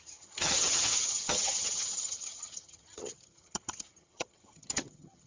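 A car window being smashed in: a sudden loud crash of shattering glass about half a second in, lasting about a second and trailing off as the fragments fall, then a few sharp clinks and knocks.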